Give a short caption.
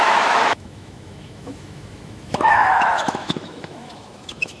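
A tennis rally on a hard court: sharp racquet strikes and ball bounces.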